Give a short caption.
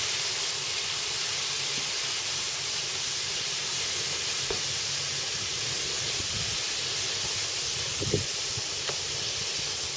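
Seared shrimp in a hot stainless sauté pan sizzling hard as ouzo is poured in to deglaze: a loud, steady hiss of the spirit boiling off that starts abruptly.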